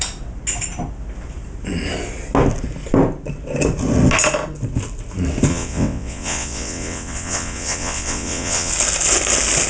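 Spice containers being handled at a kitchen counter: a few sharp knocks and clinks as they are picked up and set down, then several seconds of a steady high rustling hiss, as of seasoning being shaken out.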